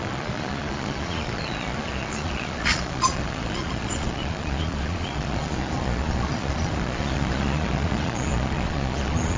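Tui calling: a scattering of short high notes and sharp clicks, the two loudest clicks about two and a half seconds in, over the steady rush of breaking surf.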